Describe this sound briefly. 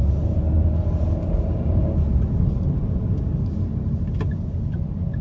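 Car cabin noise while driving in city traffic: a steady low engine and road rumble with light rattles.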